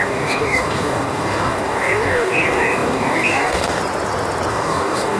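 Steady distant rush of an Airbus A321's jet engines at go-around thrust as the airliner climbs away, with birds chirping over it. A couple of sharp clicks come about two-thirds of the way through.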